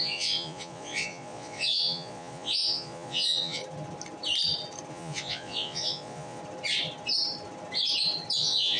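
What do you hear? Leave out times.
Lovebird chirping.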